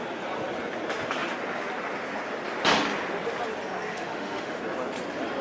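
Outdoor ambience of a public courtyard: indistinct voices of people around, over a steady background hiss. A single sharp knock about halfway through stands out as the loudest sound.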